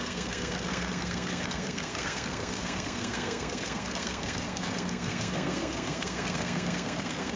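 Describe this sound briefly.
Heavy crushing/shredding machine running: a steady low motor hum under a continuous crackle of material being broken up.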